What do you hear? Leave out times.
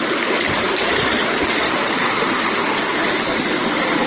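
Stream water rushing steadily.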